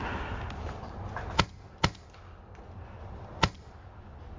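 First Strike FSC paintball marker in its carbine kit firing three sharp single shots: two close together about one and a half seconds in, and a third about a second and a half later.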